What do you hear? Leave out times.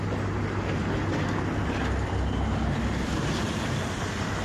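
A motor vehicle engine running with a steady low hum and broad noise, slowly growing fainter.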